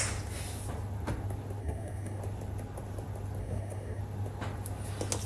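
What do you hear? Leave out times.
Hand-held pepper mill being handled and twisted over a plate of fish: faint scattered crunchy clicks.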